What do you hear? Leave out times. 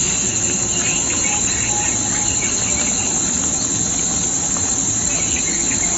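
Steady, high-pitched insect chorus droning without a break, with scattered short chirps over it.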